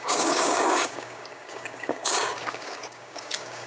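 A person slurping udon noodles in a spicy sauce: one loud slurp of about a second, then a shorter one about two seconds in, with faint clicks in between.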